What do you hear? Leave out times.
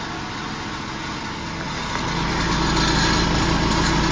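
Hyundai i20's exhaust, through a freshly fitted aftermarket HKS-style muffler tip. The engine is idling.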